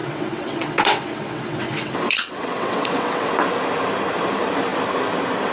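Sharp clicks and clinks of a soy-sauce bottle, a beer can and a glass being handled at a table: a click about half a second in, a loud double snap about two seconds in, and a lighter click a little over a second later.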